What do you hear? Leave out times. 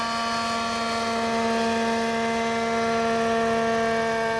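RC scale model Lama SA 315B helicopter in flight: a steady motor and rotor hum with a higher whine whose pitch slowly drifts down and back up as the model moves about.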